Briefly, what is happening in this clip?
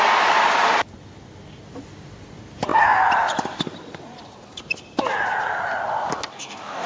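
A tennis rally on a hard court: sharp racquet strikes and ball bounces.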